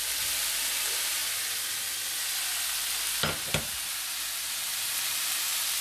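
Sautéed vegetables sizzling steadily in a stainless steel frying pan as leftover pearl couscous is tipped in on top of them, with two sharp knocks of cookware about three seconds in.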